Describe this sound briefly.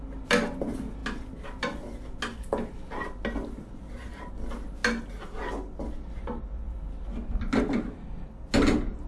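Wooden spatula scraping and knocking against a nonstick wok, stirring pounded chilies and garlic frying in oil.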